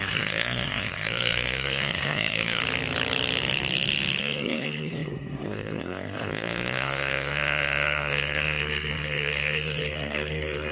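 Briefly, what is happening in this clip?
A 450cc four-stroke dirt bike engine running hard, its pitch climbing and dropping back several times as the bike accelerates across the ice.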